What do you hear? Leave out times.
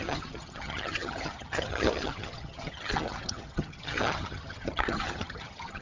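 Kayak paddle strokes dipping and splashing in calm water, one after another, with wind rumbling on the microphone at times.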